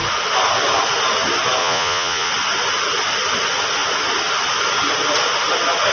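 Steady rushing machine noise, even and unbroken with no clear rhythm.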